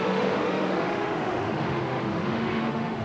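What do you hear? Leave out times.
Dirt-track race car engines running, a loud steady drone with the engine tone shifting up and down.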